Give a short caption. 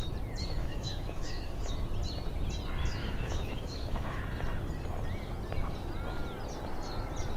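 Outdoor birdsong.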